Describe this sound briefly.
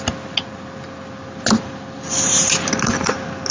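Scattered sharp clicks and taps of a computer mouse and keyboard, a dozen or so, irregularly spaced.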